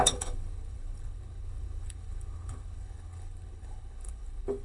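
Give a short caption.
Metal spoon spreading Schezwan chutney over a moong dal pancake in a non-stick pan, with scattered scraping and tapping against the pan over a light sizzle of the base cooking.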